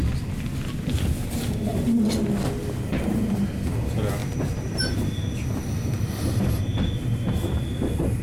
Berninabahn, Ansage der Aussicht ins Puschlav
Berninabahn, Rhätische Bahn von Berninapass bis Tirano Italien, Durchsage der Aussicht, Weltkulturerbe